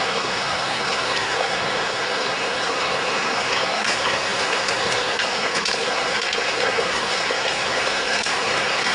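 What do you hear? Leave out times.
Mountain stream rushing over rocks, a steady hiss.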